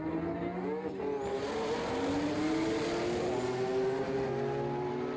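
Mazda 20B triple-rotor drag car launching at full throttle and pulling hard down the strip. The engine note jumps up about half a second in, then climbs steadily.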